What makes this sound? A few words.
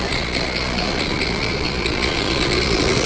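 paper machine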